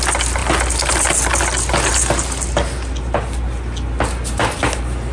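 Irregular light taps and clicks: a quick flurry in the first half, then half a dozen separate, sharper taps, the loudest near the end, over a steady low hum.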